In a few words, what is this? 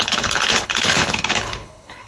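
plastic packet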